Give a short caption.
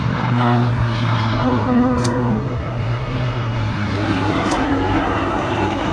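Several racing cars' engines passing on a circuit one after another, their pitch climbing and dropping as they accelerate and shift gears.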